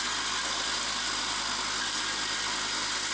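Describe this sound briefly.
Sortimac vibratory bowl feeder running, its bowl of small flat stamped metal parts rattling steadily as they are shaken up the spiral track. The sound is a loud, even, mostly high-pitched metallic rattle that does not change.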